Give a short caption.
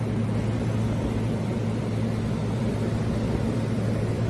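Pressure washer running and spraying water onto a dirt-caked condenser coil: a steady motor hum under the hiss of the spray.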